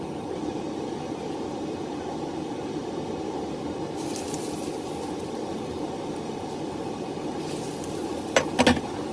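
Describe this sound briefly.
Breaded croquettes deep-frying in a pan of hot oil.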